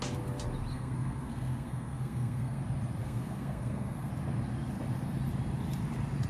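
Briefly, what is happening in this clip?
Steady road traffic noise with a constant low engine hum underneath.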